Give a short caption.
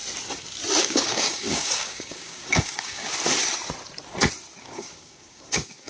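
Short-handled hand hoe digging out a rat burrow: soil and dry grass and weeds rustle and scrape as the blade is dragged through them.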